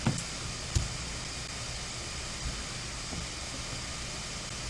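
Steady background hiss with a low hum, and two light taps within the first second.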